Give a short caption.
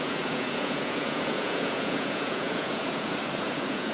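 Twin Rolls-Royce AE 2100 turboprop engines of a C-27J Spartan running as the aircraft taxis: a steady propeller drone with a high hiss.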